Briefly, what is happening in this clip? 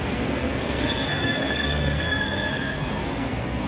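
Vintage GAZ cars driving past in a parade with steady engine noise. Car horns toot over it.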